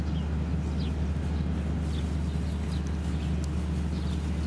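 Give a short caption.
Steady low machinery hum, with frequent short bird chirps scattered over it.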